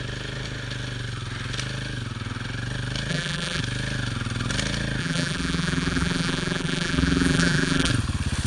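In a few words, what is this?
dirt bike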